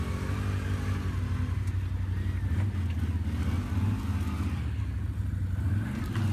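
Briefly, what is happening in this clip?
ATV engine running steadily under throttle, a loud, even low drone.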